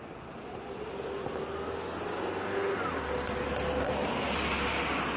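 A motor vehicle passing: a steady rushing sound that swells to a peak about five seconds in and then eases off. A few sharp clicks sound around the middle.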